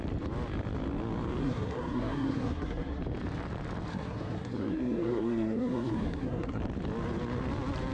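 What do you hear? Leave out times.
Dirt bike engine at full throttle off a race start.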